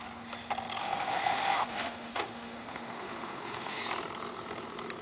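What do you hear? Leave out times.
Toy radio-controlled Hummer's electric drive motor and gears whirring in spurts as it is driven over grass, with scattered clicks, over a steady high-pitched hiss.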